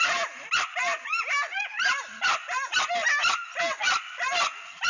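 Hunting dogs barking and yipping in quick, high, overlapping calls, several a second, without a break.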